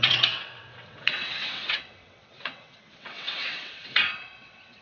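Steel sheep sorting chute and gate being worked by hand: several loud metal clanks and rattles in short bursts, each ringing briefly.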